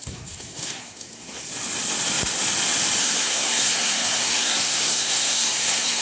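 Ground fireworks fountain spraying sparks: a steady, loud hiss that swells up about a second in and holds. Before it there is lighter crackling and a low thump.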